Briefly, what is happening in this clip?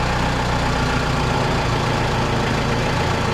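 Compact tractor engine running steadily while the tractor carries a small metal building on its forks and three-point hitch.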